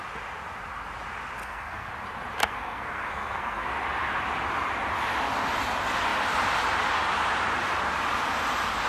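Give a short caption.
A car goes by on the road beside the railway.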